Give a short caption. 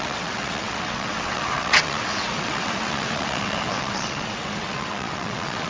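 Steady outdoor background noise like distant traffic.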